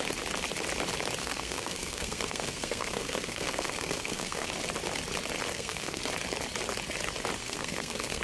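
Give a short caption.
Steady rain falling, a dense patter of many small drops.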